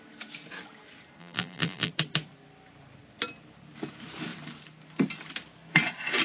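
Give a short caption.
Cooking utensils knocking and clinking against a pot.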